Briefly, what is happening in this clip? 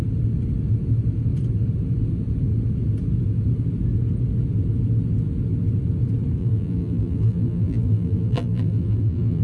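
Airliner cabin noise on an Airbus A330-300 descending on approach: a loud, steady low rumble of airflow and engines.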